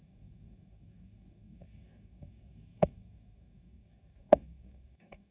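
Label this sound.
clicks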